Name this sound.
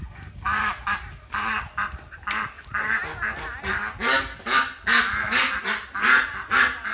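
duck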